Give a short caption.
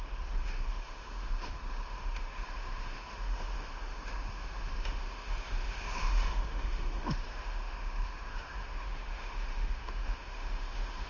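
Wind buffeting the camera microphone over the steady hiss and splash of surf and water around a surfski being paddled through small breaking waves.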